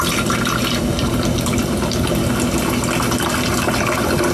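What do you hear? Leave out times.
Coca-Cola pouring in a stream into a glass electric kettle, splashing and fizzing as it foams up.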